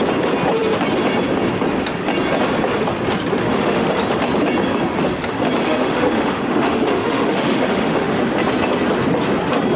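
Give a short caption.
Loaded and empty freight cars (refrigerated boxcars, boxcars and covered hoppers) rolling past close by: a loud, steady clatter of steel wheels on the rails that holds without a break.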